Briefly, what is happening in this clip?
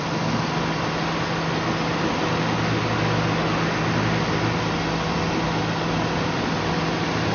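Steady road traffic noise with a constant low hum underneath.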